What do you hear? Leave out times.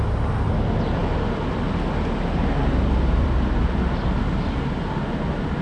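A car driving in city traffic: steady road and engine noise with slow swells as traffic passes.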